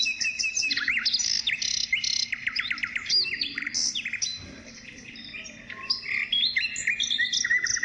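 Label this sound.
budgerigar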